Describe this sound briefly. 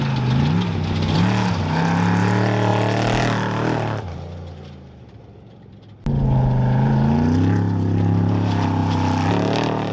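Trophy truck engines at full throttle, revving up and dropping as they shift gears through several separate passes, each starting abruptly.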